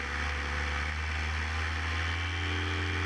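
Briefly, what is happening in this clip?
Scattered knocks and clicks of gear being handled.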